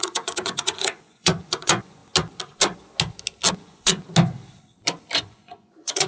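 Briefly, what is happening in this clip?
Small magnetic balls clicking and snapping together as strips of them are laid and pressed onto a stack of magnet balls: a run of sharp, irregular clicks.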